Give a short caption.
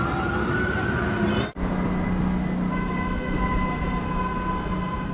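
Emergency vehicle siren wailing over street traffic noise.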